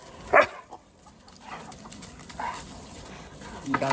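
A dog barks once, a single short loud bark about half a second in.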